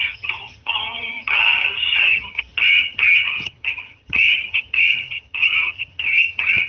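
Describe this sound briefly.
High-pitched voices chattering and calling in quick short bursts.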